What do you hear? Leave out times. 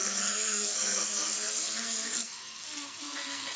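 Small electric angle grinder fitted with a sanding disc, sanding pine pallet boards: a steady high motor whine whose pitch wavers, broken by a few short gaps.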